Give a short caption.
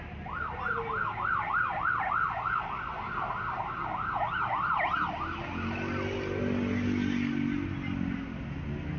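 Emergency vehicle siren in a fast yelp.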